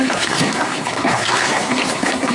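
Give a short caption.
Light water splashing and trickling at the side of a small wooden boat as a fisherman's hands work in the water hauling in a net, with scattered small clicks and drips.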